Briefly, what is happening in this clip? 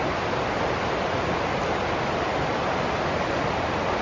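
Water rushing over rocks in a small stream's rapids: a steady, even rush.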